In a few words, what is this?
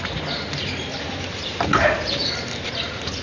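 lug nut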